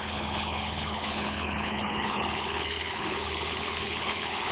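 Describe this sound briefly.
Massey Ferguson 260 tractor's diesel engine running steadily under load as it hauls a heavily loaded sugarcane trolley.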